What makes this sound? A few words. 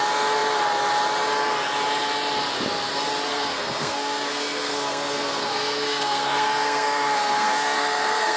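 air inflation unit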